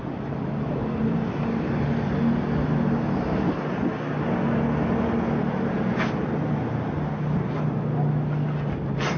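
Steady low hum of a motor vehicle engine running, with two sharp clicks, one about six seconds in and one near the end.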